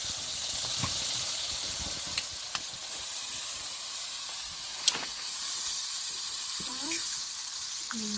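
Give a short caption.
Chopped tomatoes frying in oil in a metal pan.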